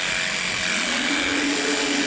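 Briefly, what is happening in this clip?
Electric livestock clippers running as they cut the long hair of a cow's tail.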